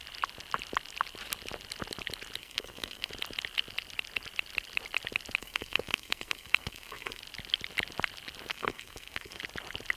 underwater life, perruel
homemade hydrophones in a small shallow stream leading to the andelle river in the village of perruel, haute normandie, france